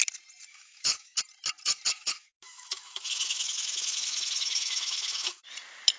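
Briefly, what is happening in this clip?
Hand-tool restoration sounds in quick succession: about ten brisk scraping strokes on a handsaw blade.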